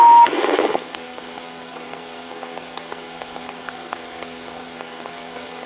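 Police two-way radio: a short, loud, steady beep over a hiss of static, the static cutting off about a second in. After that, only a faint steady hum with faint ticking.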